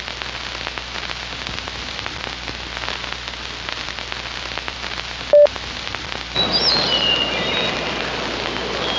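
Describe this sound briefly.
Crackle and hiss of a worn old film soundtrack, with scattered clicks.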